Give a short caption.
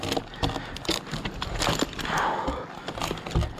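A lineman climbing a wooden utility pole on gaffs with a pole strap: an irregular series of sharp knocks as the spurs bite into the wood and the strap's metal hooks and rings clink against the pole.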